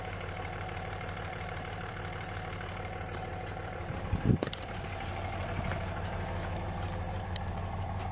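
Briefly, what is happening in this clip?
Dodge Ram 3500 pickup truck engine running steadily while it pulls on a tow chain.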